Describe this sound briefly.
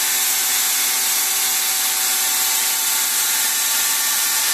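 Micro turbojet engine running at a steady speed: a loud, even rushing roar with several steady whining tones.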